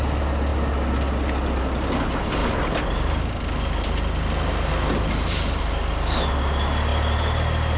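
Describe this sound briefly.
Cabover semi truck's Caterpillar 3406B diesel pulling a heavy load, its low engine note dropping and climbing in steps as gears are shifted. A thin high whistle comes and goes, and there are two short hisses.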